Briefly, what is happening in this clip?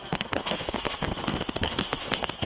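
Passenger train running along the track, heard from inside a carriage: a dense, crackling rattle of wheels on rails with a steady high hiss.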